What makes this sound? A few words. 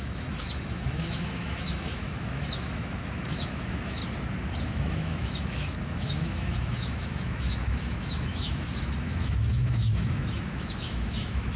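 bird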